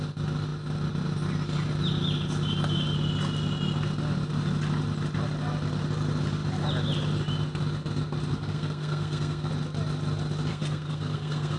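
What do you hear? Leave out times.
A steady low mechanical hum, like an engine or generator running.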